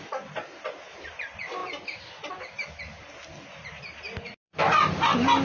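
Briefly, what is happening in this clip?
A small flock of bantam chickens clucking, with many short, quick, downward-sliding chirps.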